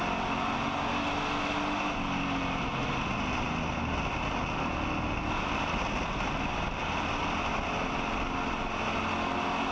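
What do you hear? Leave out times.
Street stock race car's engine at racing speed, heard from inside the car.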